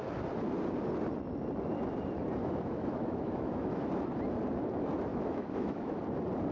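Steady wind rumble buffeting the microphone.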